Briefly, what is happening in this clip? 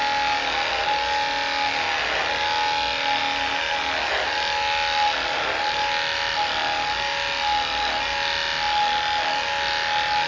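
Cordless electric dog clippers running steadily with a high hum while clipping a dog's coat.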